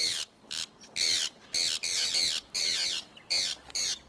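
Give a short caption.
Sun conures screeching.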